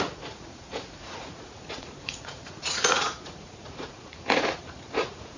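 A person eating crunchy food close to the microphone: about six separate crunches and bites with quiet between them, the loudest about three seconds in.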